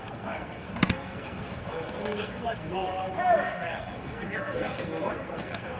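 Indistinct voices of players and coaches across a large indoor football practice facility, with a sharp double smack about a second in.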